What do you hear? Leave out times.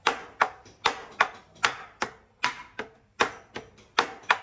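A low steady hum.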